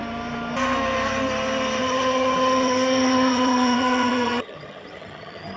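RC powerboat's engine running at high revs as the boat speeds across the water, a steady, high-pitched buzz that gets louder about half a second in. It cuts off suddenly about four and a half seconds in, leaving a quieter background with a faint whine rising in pitch.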